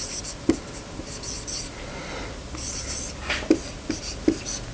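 Dry-erase marker writing on a whiteboard: a few drawn-out squeaky strokes in the first half, then a quick run of short, sharp strokes and taps of the tip against the board in the second half.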